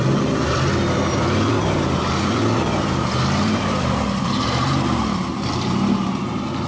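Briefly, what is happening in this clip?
A 1959 Chevrolet Impala's 348 big-block V8 with Tri-Power carburetion running.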